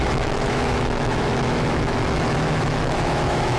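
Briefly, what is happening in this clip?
Acura NSX's mid-mounted V6 heard from inside the cabin while lapping a race track.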